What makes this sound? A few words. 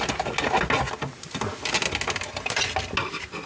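hand tools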